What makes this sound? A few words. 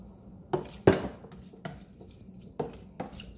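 saucepan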